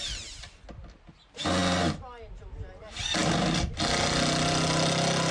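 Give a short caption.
Cordless drill running into the timber rafters overhead in four bursts.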